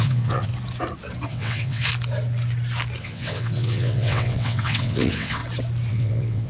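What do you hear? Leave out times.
Dogs being petted close to the microphone.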